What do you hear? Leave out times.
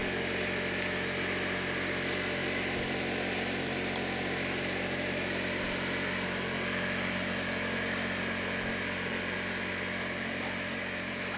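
A steady machine hum made of many layered tones, holding one pitch and level, with a few faint ticks.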